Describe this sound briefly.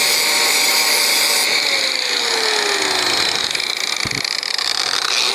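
Electric angle grinder running continuously with a high whine while it grinds the head of a link pin flat on a heavy 530 steel motorcycle drive chain. Its motor pitch sags each time it is pressed into the pin and climbs back when eased off, several times over.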